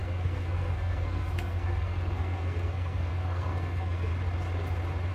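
A steady low hum at an even level.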